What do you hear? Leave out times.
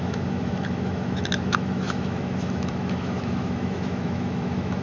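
Light plastic clicks and handling noises from a Dell computer mouse's shell being pressed together and worked with a small screwdriver, over a steady low hum.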